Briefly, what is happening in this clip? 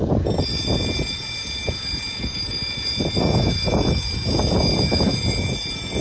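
Level crossing alarm: a twin-gong electric bell ringing continuously.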